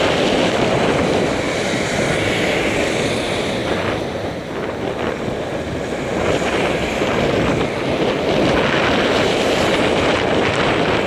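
Wind rushing over a bicycle-mounted action camera's microphone, with road noise underneath. It grows louder in the last few seconds as a car passes close alongside.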